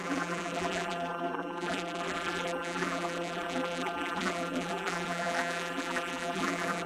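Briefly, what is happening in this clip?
Red first-generation Chevrolet Camaro doing a burnout: the engine is revved hard again and again.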